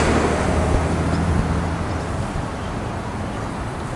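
A passing vehicle fading into the distance: its noise dies away steadily, and its low hum stops about two seconds in, leaving outdoor background noise.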